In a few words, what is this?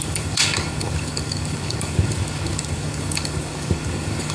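fireplace fire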